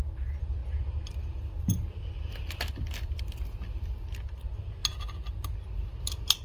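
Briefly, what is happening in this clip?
Scattered light metallic clicks and taps as the parts of a Grayman SATU folding knife, its handle scale and blade assembly, are handled and fitted back together, over a steady low rumble.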